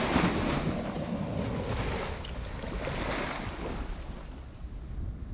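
Ocean surf washing on the beach, swelling for a few seconds after a brief cut in the sound near the start and then fading, with a low rumble of wind on the microphone throughout.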